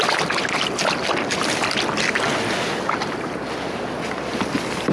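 A run of light knocks and clatter from gear being handled in a fishing kayak for the first couple of seconds, then a single sharp knock near the end, over a steady hiss of wind and water.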